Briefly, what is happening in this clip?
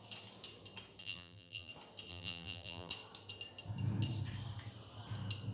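Bangles clinking again and again in sharp, ringing clicks as hands press and shape a moist lentil-and-cabbage mixture into patties.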